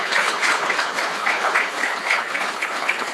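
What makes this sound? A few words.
audience applause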